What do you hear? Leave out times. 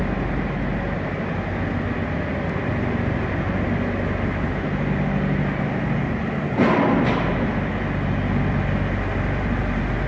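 Diesel of a parked Kenworth cab-over semi rig with a refrigerated trailer, running steadily at idle.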